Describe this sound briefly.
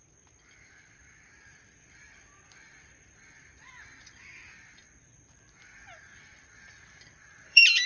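Indian ringneck parakeets calling.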